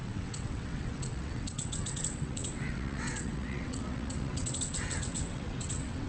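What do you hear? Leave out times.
Outdoor animal calls: a crow cawing now and then over a constant run of short, high-pitched chirps, with a steady low rumble underneath.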